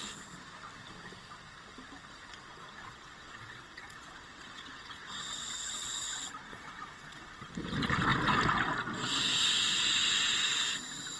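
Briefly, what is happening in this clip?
A scuba diver breathing through a regulator underwater.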